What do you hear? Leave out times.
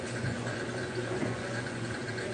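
Steady low hum with a faint wash of moving water, the running pumps and water flow of reef aquarium systems.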